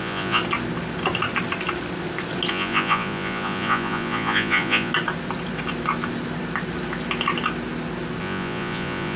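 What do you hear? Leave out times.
Rapid, irregular small clicks and crunches of a person nibbling at something held up to the mouth, over a steady low hum.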